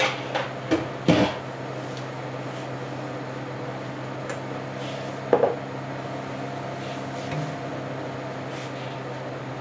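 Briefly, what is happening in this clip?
Bowls and dishes clinking and knocking as they are handled on a kitchen counter, in a few short clusters.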